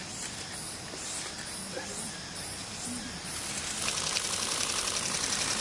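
Insects shrilling: a high, pulsing buzz in short repeated bursts, with a louder, steadier rasping trill joining about four seconds in.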